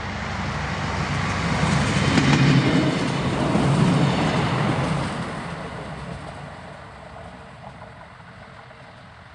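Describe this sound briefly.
A train sounds one long warning blast.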